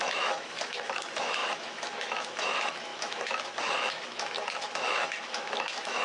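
Metal shaper running, its ram stroking back and forth a little faster than once a second as the tool planes a metal block held in the vise. Each stroke brings a pulse of mechanical clatter with clicks.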